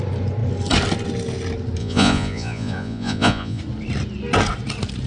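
Repeated blows: five sharp knocks, evenly spaced about one a second.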